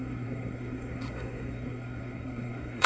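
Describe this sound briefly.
Steel vise handle on a milling-machine vise: a few light metal clicks as it is worked.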